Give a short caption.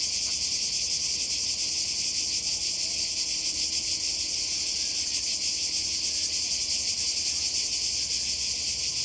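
A chorus of cicadas.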